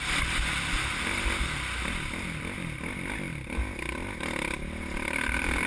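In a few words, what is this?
dirt bike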